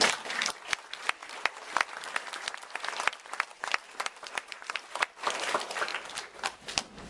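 Scattered applause: many hands clapping unevenly, light and sparse, fading out near the end.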